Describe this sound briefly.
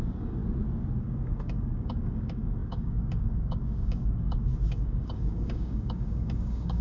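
Cabin sound of a Volkswagen Golf 8 with a 1.5 TSI four-cylinder petrol engine driving in city traffic.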